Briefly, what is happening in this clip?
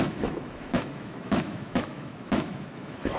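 Aerial firework shells bursting in quick succession.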